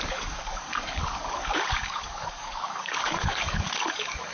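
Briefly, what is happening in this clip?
Irregular splashing and sloshing of water as a hooked brown trout fights at the surface, over the steady rush of a small creek.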